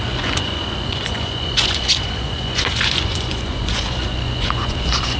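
Footsteps on dry leaf litter and dirt, irregular soft crackles and scuffs, loudest about two and three seconds in, over a steady high insect drone.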